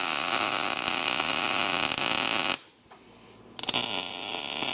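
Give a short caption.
Miller MIG welder welding bent steel tubing.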